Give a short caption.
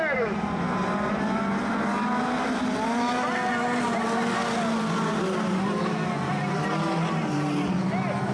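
A pack of four-cylinder speedway sedans racing on a dirt track, several engines running hard at once and rising and falling in pitch as the cars go through the corners.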